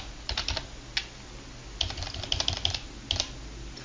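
Typing on a computer keyboard: several short runs of quick key taps with pauses between, as a couple of words are entered.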